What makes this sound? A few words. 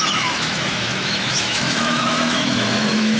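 vehicle engine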